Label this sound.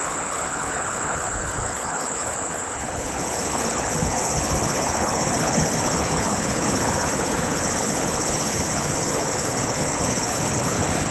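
insects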